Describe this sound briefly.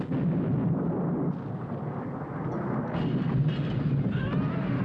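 Sustained heavy rumble of cannon fire and battle din.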